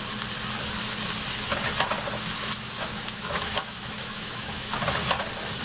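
Cauliflower pieces sizzling in a little hot oil in a pan, with a steady frying hiss, while a slotted spatula stirs and turns them. The spatula scrapes and clatters against the pan in short bursts about two seconds in, around three and a half seconds, and near five seconds.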